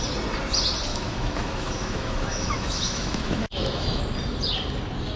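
Outdoor background noise: a steady low rumble with a few short, high chirps scattered through it. The sound cuts out completely for an instant about two-thirds of the way in.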